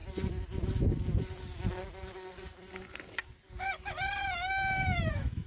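Flies buzzing steadily, with a low thump about half a second in, then a rooster crowing once: a single call of under two seconds that rises, holds and falls away near the end.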